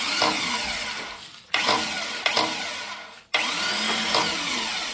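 Electric hoist driven by a 12-volt Toyota VDJ79-series starter motor whining as it winches an engine up on its chains. It runs in three bursts, each starting abruptly and lasting about a second and a half to two seconds.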